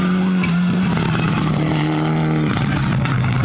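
Rally car engine running hard as the car passes on a gravel stage. Its pitch drops in steps a few times, with a few sharp clicks and pops over it.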